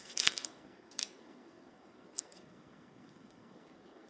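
Kitchen scissors snipping through a crisp lettuce leaf: a quick run of crunchy snips in the first second, then two single sharp clicks.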